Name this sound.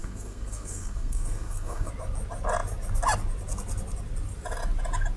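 stencil scraping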